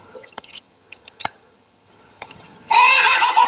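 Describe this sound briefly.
A baby belly-laughing in two long fits of rapid, high-pitched giggles.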